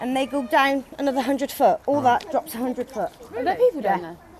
Efford Walk One: More on Efford Fort - More on Efford Fort